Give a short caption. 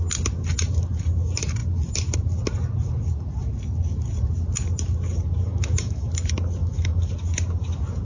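Pliers gripping and twisting a stuck screw out of a small metal part: irregular sharp metal clicks and snaps, over a steady low hum.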